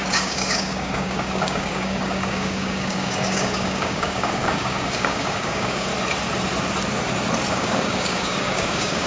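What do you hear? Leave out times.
Kobelco SK200 hydraulic excavator's diesel engine running steadily under load as it digs and swings.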